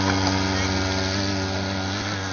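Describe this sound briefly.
Small petrol engine of a motorized snow scooter running, loud close by, fading as the scooter pulls away and growing louder again as it comes back.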